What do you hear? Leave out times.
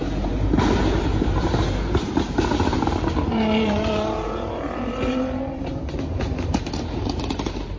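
Nissan GT-R's engine revving hard as the car accelerates past, its note gliding in pitch as it pulls away.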